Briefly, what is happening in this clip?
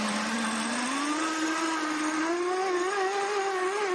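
Radio-controlled model speedboat's motor running at speed with a steady buzzing whine.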